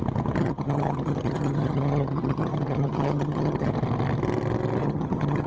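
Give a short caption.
Racing lawn mower engine running hard, heard from on board in a dirt-track race.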